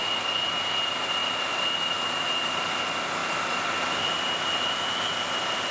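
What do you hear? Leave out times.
Heavy farm machinery running steadily: the diesel engines of a New Holland 9682 four-wheel-drive tractor and a Claas Lexion 750 combine harvester at work in wheat.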